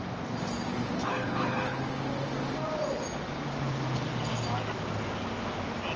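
Expressway traffic with vehicle engines running, and a vehicle horn sounding once for under a second about a second in.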